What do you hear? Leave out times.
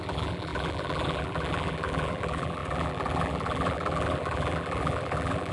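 Sonalika DI 45 RX tractor's diesel engine running under way as it drives over loose heaped soil, with a steady throbbing pulse.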